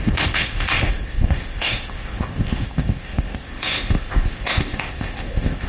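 A cloth wiped across a whiteboard in short strokes, heard as a handful of sharp scuffs and clicks spaced about a second apart over a low rumble.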